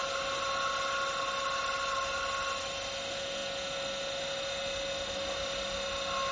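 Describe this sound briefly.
Automatic CNC wood-turning lathe running with a steady motor whine.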